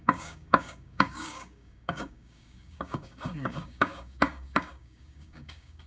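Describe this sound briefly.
Knife chopping Italian parsley.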